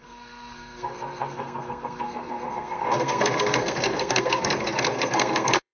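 Electric sewing machine stitching narrow single-fold bias tape through a tape binding foot. It runs slowly at first with a steady hum, speeds up about three seconds in to a fast, even rattle of stitches, and cuts off suddenly near the end.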